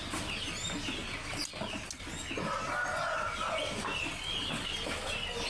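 Many caged birds in a bird-market kiosk chirping and calling over one another, with a few sharp clicks.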